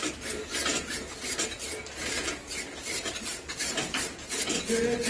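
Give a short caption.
Small hand-cranked chaff cutter chopping mustard greens, spinach and fenugreek for saag: a quick, steady run of clicking, rasping cuts as the wheel is turned and the blade slices through the leaves.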